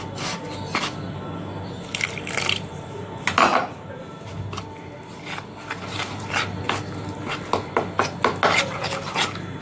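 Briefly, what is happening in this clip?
Metal spoon scraping and clicking against a plastic bowl while stirring dry spice powders with water into a paste. The scrapes and clicks come irregularly.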